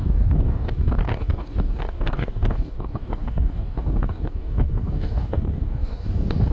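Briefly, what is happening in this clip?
Wind buffeting the microphone of a bike-mounted camera as a bicycle rides fast, a steady low rumble broken by frequent sharp clicks and knocks.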